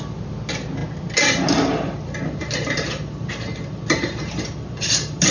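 Glass canning jars knocking and clinking against the counter and the pressure canner as they are picked up and loaded in. There is one loud knock about one and a half seconds in, and lighter knocks through the rest.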